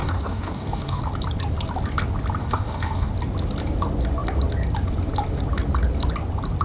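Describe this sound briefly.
Water of a small stream trickling, with a steady scatter of quick drips and plinks.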